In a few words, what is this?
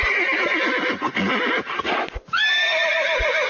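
horse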